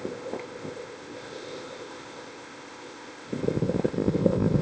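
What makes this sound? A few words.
scuba regulator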